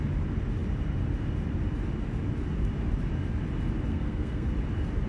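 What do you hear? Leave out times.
Multi-unit rotogravure printing press running, its web of plastic film feeding over the rollers: a loud, steady machine noise with a few faint steady whines running through it.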